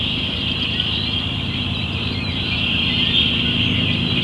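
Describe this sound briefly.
A dense chorus of frogs calling, a steady high-pitched trilling, over a low steady hum.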